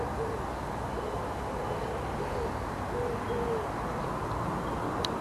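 A bird calling in a run of short, low, repeated notes through the first four seconds or so, over a steady outdoor hiss. A single small click comes about five seconds in.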